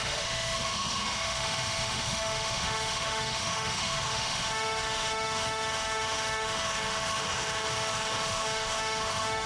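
Oscillating multi-tool with a triangular sanding pad running steadily, sanding the damaged plastic bow of a kayak: a steady motor whine over the scratchy rasp of sandpaper on plastic.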